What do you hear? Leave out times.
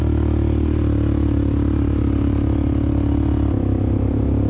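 ATV engine running steadily while under way.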